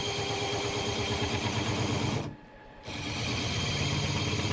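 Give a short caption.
Handheld tool bit cutting a spinning cast-iron tool-rest post on a woodturning lathe, with cutting oil applied.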